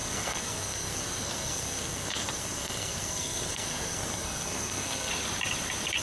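A steady high-pitched whine over quiet outdoor background, with a few light clicks and taps of a fishing rod and reel being handled, about two seconds in, near four seconds, and twice more near the end.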